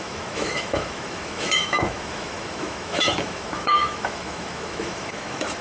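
Metal knocks and clinks as a stripped diesel engine block is shifted and rocked on concrete, about half a dozen sharp strikes, a few ringing briefly, the loudest about four seconds in.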